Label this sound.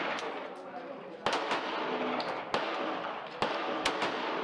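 pistol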